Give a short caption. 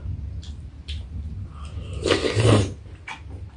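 Chopsticks and a spoon clicking against a metal serving dish and bowls during a meal.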